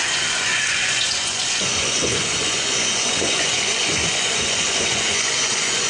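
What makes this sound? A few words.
shower water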